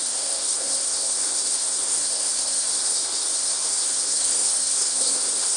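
Scrambled egg and chopped tomato sizzling in a frying pan, a steady high hiss that cuts off abruptly near the end.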